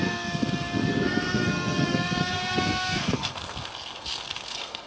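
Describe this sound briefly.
Ultra-micro RC jet's small electric motor whining at a steady high pitch, with bursts of low rumble.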